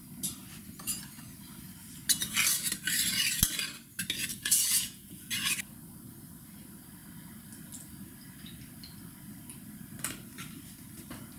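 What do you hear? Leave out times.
Breakfast kitchen sounds.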